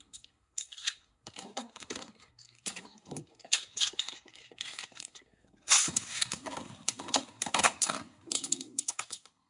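A Beyblade spinning top turning in a plastic stadium, with faint, scattered clicks. About five and a half seconds in, a second top enters, and there is a dense, loud clatter of plastic-and-metal tops clashing and rattling against each other and the stadium.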